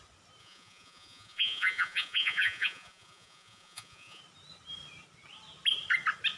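A caged decoy bulbul singing two short bursts of quick whistled notes that drop in pitch, about four seconds apart, with a few soft calls between them.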